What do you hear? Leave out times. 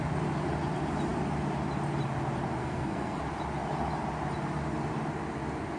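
A motor running steadily: a constant low drone over a background rush, slowly getting quieter.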